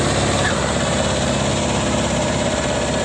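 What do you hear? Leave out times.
Diesel engine of a turbo-fitted Mahindra 585 tractor running steadily.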